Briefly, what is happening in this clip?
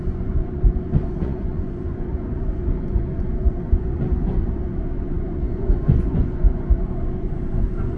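Electric train running along the track, heard from inside the front cab: a steady rumble of wheels on rail with a held hum and occasional clicks.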